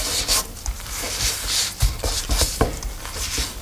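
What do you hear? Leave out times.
Dough being rolled into a filled log and stretched by gloved hands on a wooden table: soft rubbing and rustling of dough and gloves against the wood.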